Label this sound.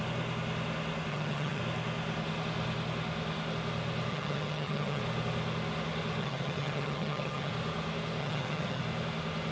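fire truck engine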